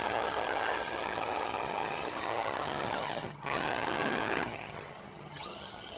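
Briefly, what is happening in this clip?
Losi Promoto MX 1/4-scale electric RC dirt bike running on sand: the brushless motor whining and the rear tyre spraying sand and dust.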